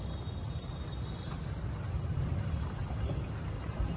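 Steady noise of traffic on a waterlogged road: vehicle engines running low and water splashing and churning through knee-deep floodwater.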